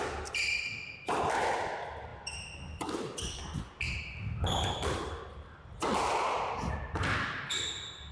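Squash rally: the ball is struck by rackets and slams into the court walls in a quick string of sharp hits, roughly one every second or less, each ringing briefly in the enclosed court.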